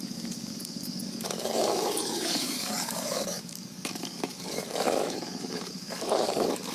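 Boiling milk in a metal pot, with a steady low roar from the lit stove underneath. From about one and a half seconds in, a perforated metal skimmer stirs the milk in uneven sloshing surges, with an occasional clink of metal on the pot, as the milk curdles after lemon juice has been added.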